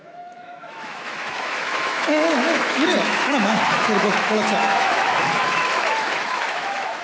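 Audience clapping and cheering, with shouted voices mixed in. It swells up about a second in and dies away near the end.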